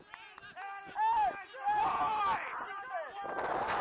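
Rugby players shouting calls on the pitch, with two bursts of rough noise on the microphone, the second starting near the end.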